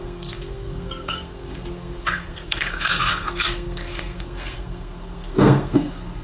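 A bottle being handled: a few light clicks, then a run of short rasping scrapes as its cap is screwed on, and near the end a sharp knock with a smaller one just after as the bottle is set down on a wooden table.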